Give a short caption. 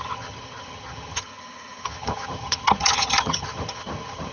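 Small metal and plastic parts of a soldering helping-hands set clicking and scraping as they are handled and fitted together.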